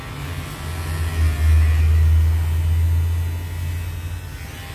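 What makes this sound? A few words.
hair clipper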